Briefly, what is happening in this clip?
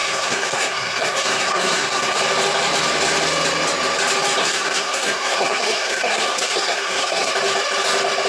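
Kettle-style popcorn machine popping a batch: dense, irregular pops of kernels bursting in the heated kettle over the steady hum of the stirrer motor.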